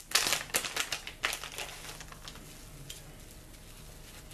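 Plastic packaging crinkling as it is opened by hand, a run of sharp crinkles in the first second and a half, then only faint rustling.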